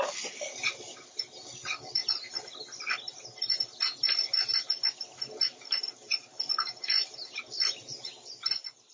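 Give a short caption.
Broccoli frying in a nonstick frying pan: a steady sizzle, stirred with a plastic slotted spatula that clicks and scrapes against the pan.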